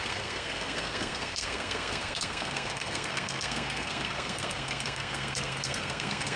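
Steady, faint rain, with scattered single drops ticking sharply.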